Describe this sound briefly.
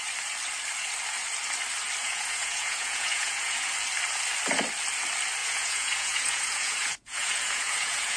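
Sliced matsutake mushrooms sizzling as they fry in hot oil with garlic in a frying pan, a steady hiss that grows slightly louder.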